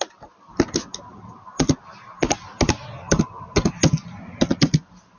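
Typing on a computer keyboard: separate key clicks, sparse at first, then coming in quick irregular runs from about one and a half seconds in.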